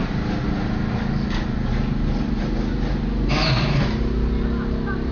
野柳, Wanli Dist., New Taipei City - Yehliu
新北市 (New Taipei City), 中華民國, 25 June 2012